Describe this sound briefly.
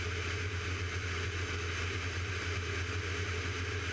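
Van's RV-9A's piston engine and propeller droning steadily in level flight, heard from a camera outside on the wing, with a steady rush of airflow over it.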